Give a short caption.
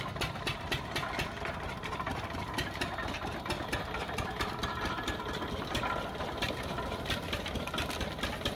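Single-cylinder stationary diesel engine running steadily, belt-driving a sugarcane crusher.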